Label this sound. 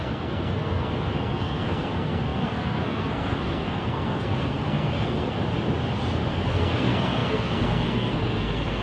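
traffic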